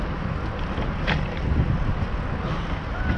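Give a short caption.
Wind rushing over an action camera's microphone on a moving bicycle, a steady low rumble.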